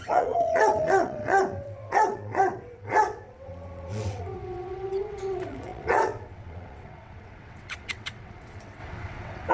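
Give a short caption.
A dog barking in quick runs of short barks.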